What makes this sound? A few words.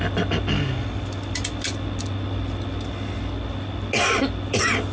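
cough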